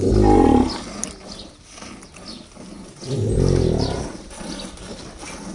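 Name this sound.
cow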